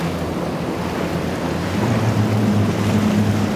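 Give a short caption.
Motorboat engines running over waves and wind noise on the microphone.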